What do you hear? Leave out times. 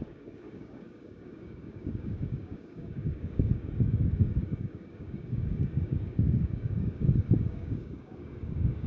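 Uneven low rumbling and rubbing on a phone microphone as the phone is handled and moved.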